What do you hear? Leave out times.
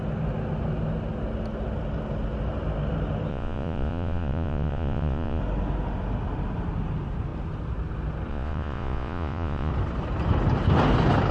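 Road vehicle noise.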